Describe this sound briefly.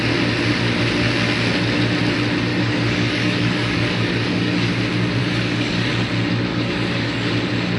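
Diesel engine of farm machinery running steadily at a constant speed, growing gradually quieter.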